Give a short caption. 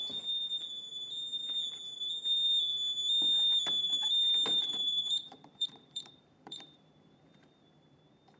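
Honeywell Vista alarm keypad's built-in sounder giving a steady high alarm tone that grows louder.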